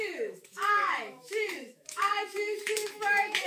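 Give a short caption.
Young children's high voices chattering and calling out excitedly, mixed with many sharp hand claps and slaps from a hand-clapping game.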